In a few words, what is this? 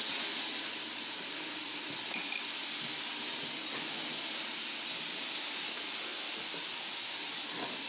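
water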